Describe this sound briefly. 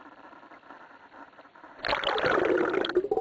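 Bubbling underwater over a steady low hum.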